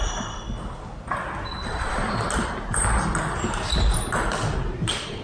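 A table tennis rally: a celluloid ball is struck by rubber bats and bounces on the table, making sharp hollow clicks roughly a second apart. A few short high squeaks come in between.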